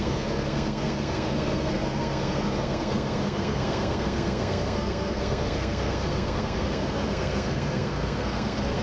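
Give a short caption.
Volvo B7TL double-decker bus on the move, heard inside the cabin: the engine cooling fan's loud, steady hoover-like rush over the engine, whose pitch rises and falls several times with the bus's speed.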